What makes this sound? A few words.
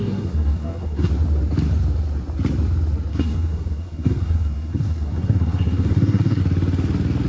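motorcycle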